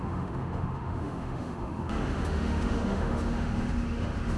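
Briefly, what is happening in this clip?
Street traffic noise: the steady rumble of motor vehicles running along the road.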